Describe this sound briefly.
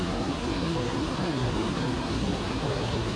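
Waterfall and white-water cascade on a creek rushing steadily, one even wash of falling water with no change in level.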